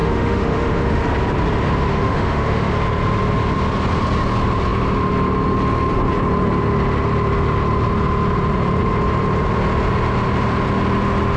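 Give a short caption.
Go-kart's motor running under way at lap speed, heard from the driver's helmet, its pitch drifting slowly up and down through corners and straights over a steady rush of noise.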